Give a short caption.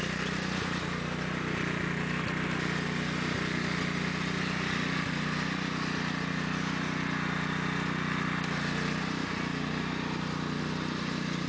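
A 1993 Sears Craftsman lawn tractor's 14 hp Kohler single-cylinder engine running at a steady, unchanging pitch as the tractor drives over rough ground.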